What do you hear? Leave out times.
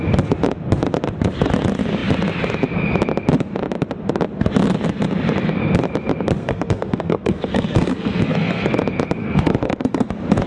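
Fireworks display: a continuous, dense barrage of bangs and crackles from aerial shells and candles firing in rapid succession.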